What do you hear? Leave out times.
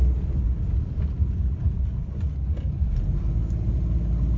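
A car being driven, heard from inside the cabin: a steady low engine and road rumble.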